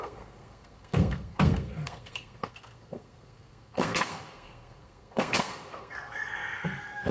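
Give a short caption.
Cordless nail gun shooting nails into wooden trim boards: about six sharp shots, some in quick pairs.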